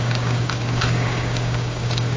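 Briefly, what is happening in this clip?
Small screwdriver working the battery-cover screw of a plastic Scalextric ARC Air wireless controller, with scattered sharp plastic clicks and taps from handling the controller, over a steady low hum.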